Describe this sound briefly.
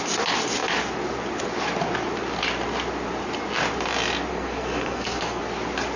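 A toddler's hands handling the stiff cardboard pages and flap of a lift-the-flap board book, with the card rubbing and scattered sharp taps and clicks.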